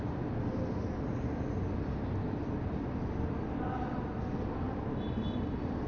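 Steady background noise, with faint short higher tones about four and five seconds in.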